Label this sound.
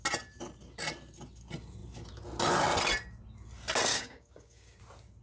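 hand saw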